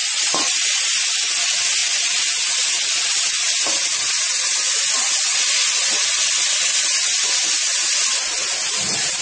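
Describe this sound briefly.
Dhekia (fiddlehead fern) greens sizzling as they stir-fry in oil in a karahi: a steady hiss, with a few faint knocks of the spatula against the pan as they are turned.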